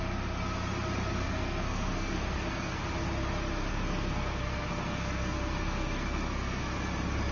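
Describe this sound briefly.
Ride-on miniature railway locomotive running steadily along the track through a tunnel: a loud, even low rumble from the engine and wheels with faint steady whines above it.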